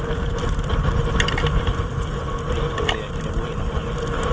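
Dry palm fronds crackling and snapping as they burn under a cooking pot, with a few sharp clicks including the clink of the metal lid going on, over a steady low rumble and a faint hum.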